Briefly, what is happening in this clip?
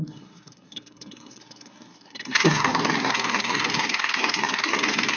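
Electric drum wood chipper running and chipping branches: a loud, dense mechanical noise.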